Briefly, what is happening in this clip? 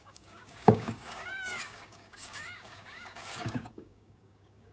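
Kitten mewing: several short, high mews that rise and fall.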